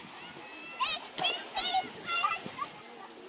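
Pool water splashing as a swimmer climbs out over the edge, followed a second or so in by several high-pitched shouted calls from young voices.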